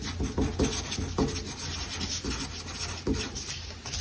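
Pencil writing on paper: a run of faint, short strokes as a word is written out by hand.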